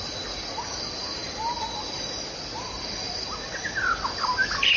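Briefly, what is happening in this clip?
Insects making a steady high ringing.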